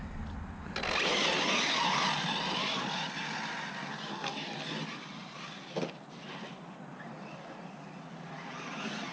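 Arrma Talion 6S brushless electric RC truck taking off at full throttle about half a second in, its motor and tyres on grass and dirt loud at first, then fading as it drives away.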